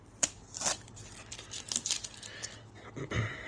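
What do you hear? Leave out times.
Sticky tape being peeled off a hard plastic top loader card holder.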